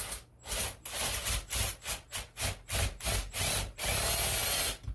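Power drill boring a hole through a wooden door, run in a quick series of short bursts, then held on for about a second near the end before stopping.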